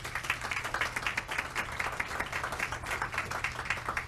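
Audience applauding, many hands clapping at once, dying away at the end.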